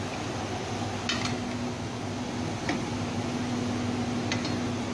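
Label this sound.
slotted spoon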